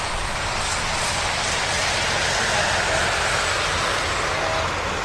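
Boeing 737-800's CFM56 jet engines running at taxi power as the airliner rolls along the runway: a steady rumble and hiss, a little louder in the first second.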